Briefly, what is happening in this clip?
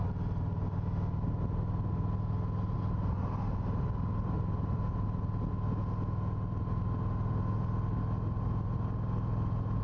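Road vehicle engine running at a steady cruise: a constant low drone with a faint steady high tone above it.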